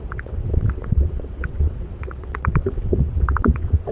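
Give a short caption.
Underwater sound in a shallow river.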